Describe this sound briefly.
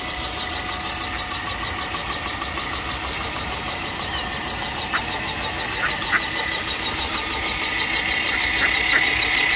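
A small motor running steadily with a thin whine and a fast, even pulse.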